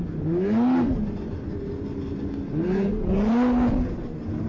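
Polaris XC SP 600 snowmobile's two-stroke twin engine under way, its pitch rising and falling back about three times as the throttle is squeezed and eased.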